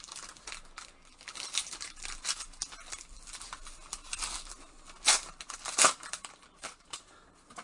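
Foil wrapper of a 2020 Panini Obsidian football card pack being torn open and crinkled by hand as the cards are pulled out. It gives an irregular crackling, with the sharpest crinkles about four and a half and five and a half seconds in.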